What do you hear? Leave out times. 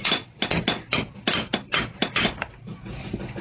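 Steel hammer striking rivets on a truck brake shoe.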